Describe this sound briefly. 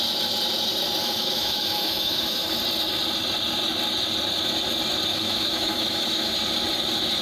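Horizontal metal-cutting band saw running with its blade cutting through a black steel pipe: a steady mechanical drone with a high-pitched whine that holds evenly throughout.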